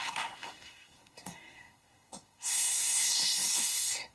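Paper rustle of a picture-book page being turned, then a woman's long "shhh" hush held for about a second and a half, beginning about two and a half seconds in.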